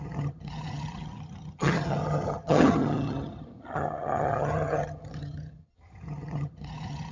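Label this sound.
tiger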